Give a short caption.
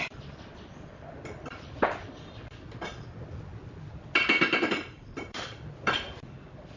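Bricklaying: a steel trowel tapping and scraping on clay bricks bedded in mortar.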